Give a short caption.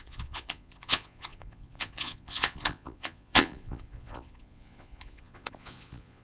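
Mosin-Nagant bolt-action rifle being loaded by hand: a quick run of sharp metallic clicks as cartridges are pushed down into the magazine through the open action.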